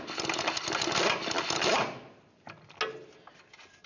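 Ratchet with a 21mm socket spinning the upper ball joint's castle nut loose on its stud: a rapid run of clicking that stops about two seconds in. A single light click follows.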